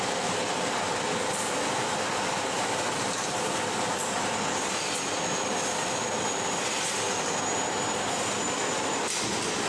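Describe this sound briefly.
Olive oil mill machinery running: a loud, steady mechanical din with a couple of brief knocks.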